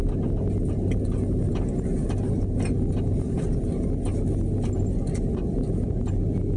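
Jet airliner cabin noise while taxiing: a loud, steady low rumble of the engines and the wheels rolling on the taxiway, with frequent small clicks.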